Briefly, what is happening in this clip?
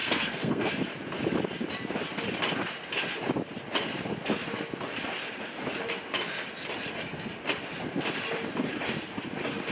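A train passing at close range. Its wheels clatter over rail joints and pointwork in a steady run of clicks over a continuous rumble.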